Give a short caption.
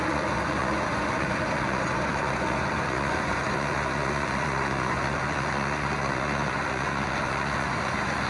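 Shibaura V52F tractor's 52-horsepower four-cylinder diesel engine running steadily under load while driving a rear rotary tiller through wet rice-field mud.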